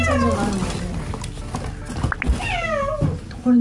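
A cat meowing twice, each meow long and falling in pitch, with a pair of sharp clicks between the two.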